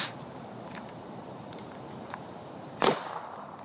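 Smart Parts Shocker SFT paintball marker running on a nearly empty air tank. A short hissing puff of gas comes at the very start, and a single sharp shot about three seconds in is the loudest sound.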